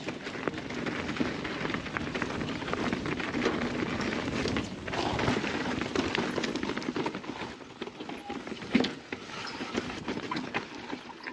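Mountain bike ridden down a rough trail: tyres crunching over dirt and rock with constant rattling clicks from the bike, and one sharper knock about eight and a half seconds in.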